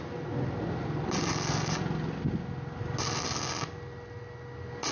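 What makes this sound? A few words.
welding arc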